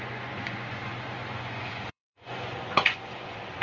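Steady low hum and hiss of room noise that cuts out completely for a moment about two seconds in. About three seconds in, two sharp clinks of a spoon against a stainless steel mixing bowl, and one more near the end.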